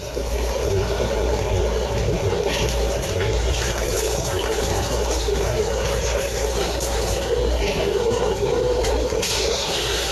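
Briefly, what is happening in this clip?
M7 railcar toilet flushing.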